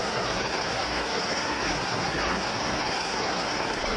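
Small woodland stream running over rocks and around fallen logs: a steady rush of moving water.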